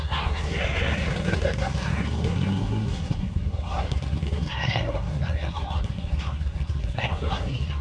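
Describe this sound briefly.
Several people talking over one another above a steady low rumble of a motorcycle engine idling close by.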